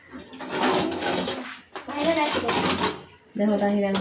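A woman's voice, mostly speech, starting clearly near the end, with two short hissing, scratchy noises earlier on.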